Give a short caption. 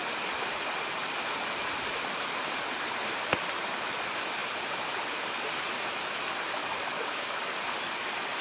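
Steady outdoor forest ambience: an even hiss with a constant high-pitched insect drone, broken by a few faint clicks.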